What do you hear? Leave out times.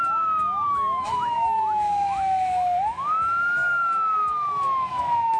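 Fire engine siren wailing.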